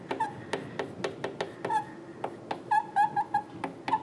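Chalk writing on a blackboard: a string of quick taps and scrapes as the letters are stroked out, with a few short chalk squeaks, most of them about three seconds in.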